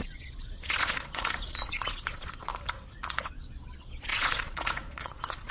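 Small trowel scraping wet cement across loose gravel in several short bursts, with the stones grating under it.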